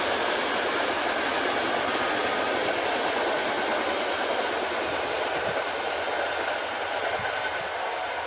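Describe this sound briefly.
Electric-hauled passenger express train, a locomotive and a long rake of coaches, rolling across a concrete railway viaduct.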